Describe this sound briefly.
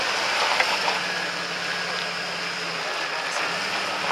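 Jeep Wrangler's 4.0-litre straight-six engine running at low revs as it crawls over rough dirt, under a steady hiss.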